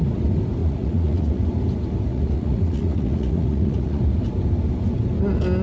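Steady low rumble of a car's idling engine heard inside the cabin. About five seconds in comes a short, wavering hummed "mmm" of enjoyment while chewing.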